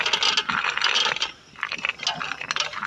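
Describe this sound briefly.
Cashew nuts scraped by hand across a plate and rattling off it.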